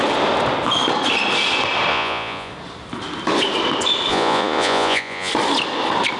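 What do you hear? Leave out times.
Tennis rally on an indoor court.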